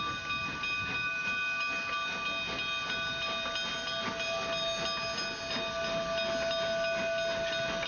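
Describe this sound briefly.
Narrow-gauge steam locomotive blowing off steam.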